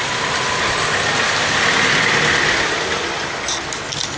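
Street traffic: a vehicle going by, its noise swelling to a peak about halfway through and then fading. A few faint clicks near the end.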